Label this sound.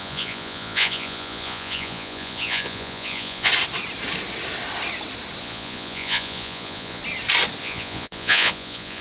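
knocking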